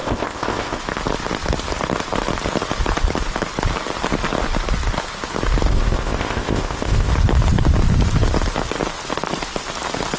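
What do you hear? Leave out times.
Steady rain, with a dense patter of drops striking a nearby surface.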